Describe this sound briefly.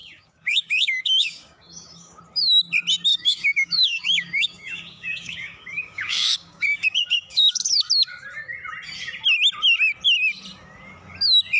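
Oriental magpie-robin (kacer) singing: a rapid, varied run of sweeping whistles and chirps in phrases broken by short pauses.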